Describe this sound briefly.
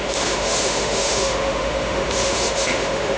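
Brush tip of a blender pen rubbing across paper in three short strokes.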